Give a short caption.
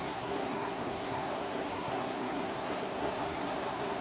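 Water pouring over a low concrete weir on a canal and churning in the pool below: a steady, unchanging rushing noise.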